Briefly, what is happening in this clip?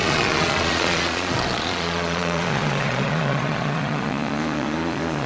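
Diesel engines of large farm tractors running as they drive slowly past, starting with a John Deere rubber-tracked tractor.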